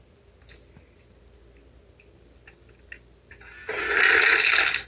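Refrigerator door ice dispenser dropping ice cubes into a blender cup: a loud clattering rush lasting just over a second, starting about four seconds in, after a few faint knocks.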